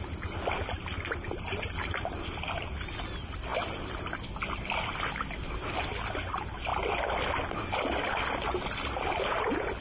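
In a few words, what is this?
wading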